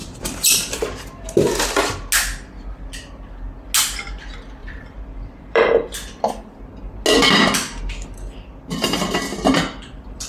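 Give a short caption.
A ribbed glass pot and its metal-rimmed glass lid being handled and set down: a string of irregular clinks and knocks, some ringing briefly, with a few short scrapes.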